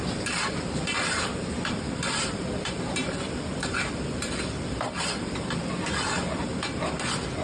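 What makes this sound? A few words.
masher on griddle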